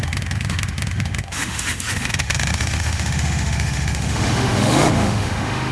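Harley-Davidson V-twin motorcycle engine starting up and running, revved once about four and a half seconds in.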